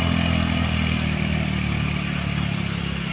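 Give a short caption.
Small motor scooter engine running steadily at low revs, faint, with a thin steady high-pitched tone over it.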